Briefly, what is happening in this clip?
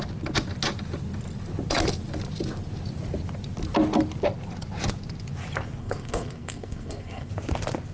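Handling noise as a TIG torch's quick-connect fittings and cable are unplugged from a welding machine: scattered light clicks and knocks of metal and plastic parts.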